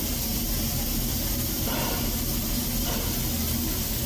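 Narrow-gauge steam locomotive 'Walter E. Disney' standing at the platform, hissing steam steadily with a low hum underneath.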